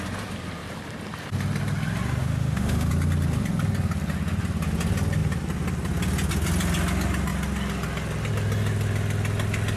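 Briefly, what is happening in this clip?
A vehicle engine running and revving, its pitch rising and falling again and again, with tyre and road noise on a wet dirt road.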